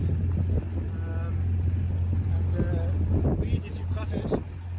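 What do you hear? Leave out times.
Motorboat engine running steadily with a low drone, with indistinct voices over it.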